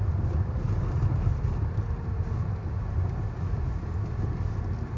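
Lada Vesta driving along: a steady low rumble of engine and tyres, without pause or change.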